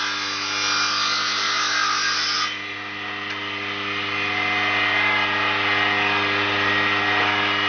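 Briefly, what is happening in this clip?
Circular saw bench (table saw) running with a steady motor hum while its blade rips a block of cherry wood into blanks. The hiss of the cut changes in brightness as the wood is fed through. The sound starts sharply and stops abruptly.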